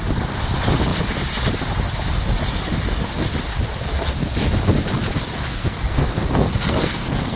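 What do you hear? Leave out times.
Wind buffeting an action camera's microphone during a fast run down a groomed piste, mixed with the scrape of a snowboard's edges on hard-packed snow. The rushing noise is loud and steady throughout, with an uneven flutter.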